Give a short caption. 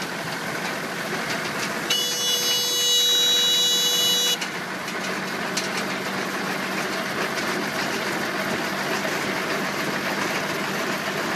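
Tractor-driven RHB0870 small round hay baler running steadily off the tractor's PTO shaft, with the tractor engine running.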